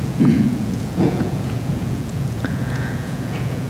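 Steady low rumble and hiss of a large room's background noise, with a few faint, brief rustles and murmurs.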